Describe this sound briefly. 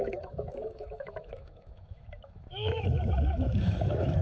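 Scuba regulator breathing recorded underwater.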